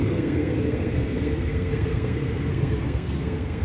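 Low, steady rumble of passenger coaches rolling over the rails as the tail of a departing train pulls away, easing off slightly.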